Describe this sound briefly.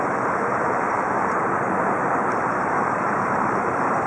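Cessna 152's light-aircraft engine and propeller at idle during the landing roll-out, a steady even rush.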